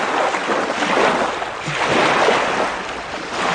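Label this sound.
waves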